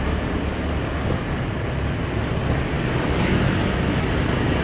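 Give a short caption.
Steady road noise from a moving motorcycle: its engine running and wind rushing past, with scooters and cars in the traffic around it.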